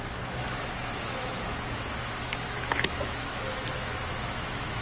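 Steady low background hum with a few light plastic clicks and a knock about three seconds in, as the EVAP purge solenoid is tugged and worked off its mounting bracket.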